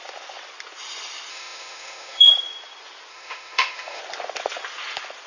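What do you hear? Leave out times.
Clothing and handling rustle on a body-worn camera.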